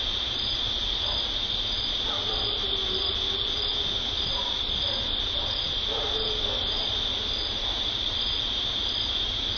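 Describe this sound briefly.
Crickets singing: a steady, unbroken high-pitched trill, with a faint regular chirp just above it. Now and then a faint lower call slides down in pitch.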